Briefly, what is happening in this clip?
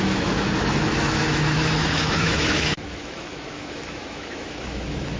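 Steady rush of rain and water with a car engine humming as vehicles move through floodwater on a street.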